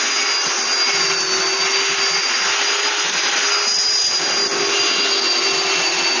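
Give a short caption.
Handheld electric rotary brush machine running steadily with a constant motor whine, its spinning brush scrubbing fabric upholstery.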